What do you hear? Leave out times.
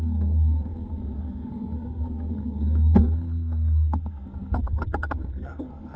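Fishing boat at sea with an uneven low rumble throughout.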